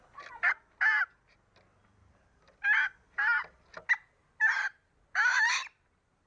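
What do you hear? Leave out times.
Female green junglefowl calling: a run of about eight short calls with gaps between them, the last one longer. It is the hen's call that is used to lure cock birds.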